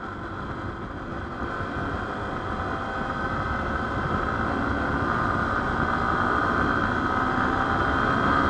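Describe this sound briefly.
Yamaha sport bike's engine pulling hard under acceleration, its pitch climbing, with wind rushing over the rider-mounted microphone.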